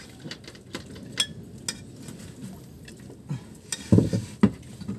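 A metal spoon scraping and clinking in a frying pan of stew and against a metal plate as food is dished onto rice, with a few louder knocks near the end.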